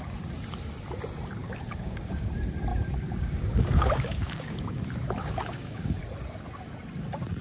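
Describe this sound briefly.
Water sloshing and splashing in irregular bursts, some louder than others, as someone moves through a flooded rice-field ditch checking fish traps.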